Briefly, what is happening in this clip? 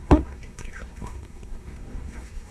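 Close-miked eating by hand: chewing and mouth sounds, with fingers mixing rice and scraping and tapping on steel plates, giving many short sharp clicks.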